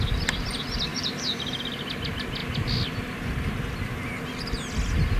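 A small songbird singing phrases of quick high notes, including a fast even trill of about eight notes, with a second short phrase near the end. A single sharp click comes about half a second in, over a steady low rumble.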